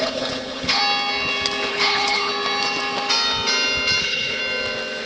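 Church bells ringing in a peal, fresh strikes coming in about half a second in and several more times after, each note ringing on over the next.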